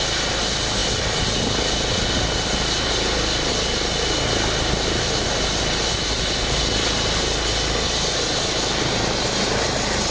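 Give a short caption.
Rescue helicopter running on the ground, its turbine engines giving a steady high whine with rotor noise.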